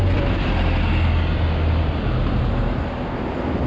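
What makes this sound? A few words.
bus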